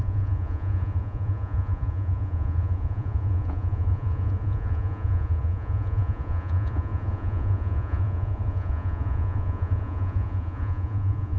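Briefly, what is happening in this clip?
Steady low rumble of road and engine noise inside a car's cabin, driving at highway speed.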